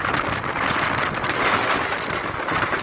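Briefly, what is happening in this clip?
Steady rush of wind on the microphone of a moving motorcycle, mixed with the motorcycle's running and road noise.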